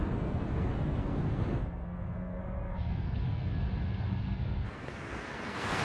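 Volkswagen Golf hot hatchbacks with 2-litre turbocharged four-cylinder engines accelerating hard in a drag race, heard through wind noise on the microphone. One car passes close by about five and a half seconds in, its sound rising and then falling away.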